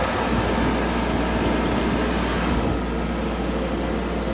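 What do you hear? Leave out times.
Tractor engine running steadily as the tractor drives along a paved road.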